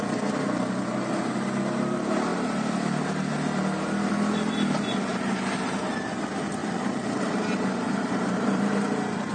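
Auto rickshaw engine running steadily, heard from inside the cabin as it drives; the engine note dips slightly around the middle and picks up again.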